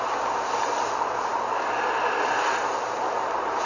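A steady hiss of background noise, even throughout, with no distinct events.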